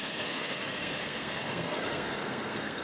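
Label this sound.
breathing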